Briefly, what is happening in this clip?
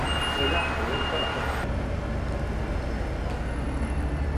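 Diesel bus engines running as the buses manoeuvre.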